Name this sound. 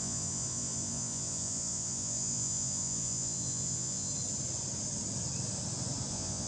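insects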